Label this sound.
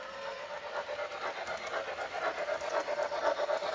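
model train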